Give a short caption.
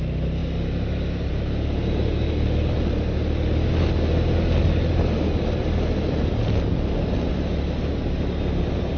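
A 2011 Polaris Sportsman 850 Touring ATV's parallel-twin engine running steadily while riding, close to the on-board camera.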